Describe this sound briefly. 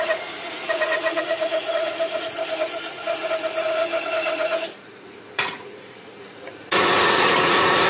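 Wood lathe running, its motor hum steady under the scraping of a turning tool cutting into the spinning wood.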